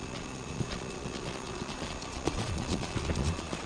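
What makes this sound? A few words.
horse hooves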